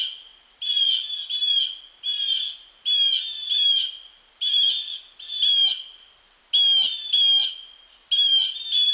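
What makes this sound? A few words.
blue jay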